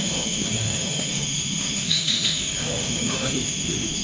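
Night insects, crickets or similar, chirring steadily in a high-pitched chorus, with faint voices in the background.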